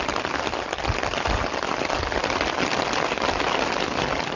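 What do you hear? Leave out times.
Heavy rain falling, a steady hiss that holds at an even level.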